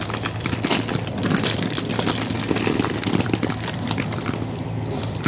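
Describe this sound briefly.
Hands teasing apart the root ball of a potted wisteria: irregular crackling and crumbling of roots and potting soil, over a steady low hum.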